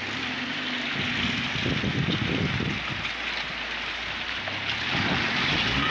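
Chevrolet Niva SUV's engine revving up and down as it ploughs through deep mud and floodwater, with water sloshing and splashing around the wheels, getting louder near the end.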